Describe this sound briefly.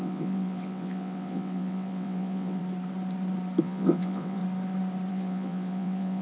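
A boat motor running with a steady hum.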